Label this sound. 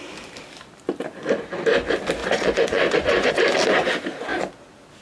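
cardboard box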